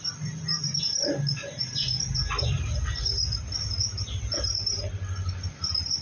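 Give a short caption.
Crickets chirping in a steady train of high, rapid pulses.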